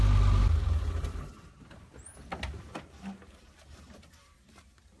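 A small car's engine rumbles loudly for about a second, then dies away. A few light clicks and knocks follow, with a brief squeak near the start.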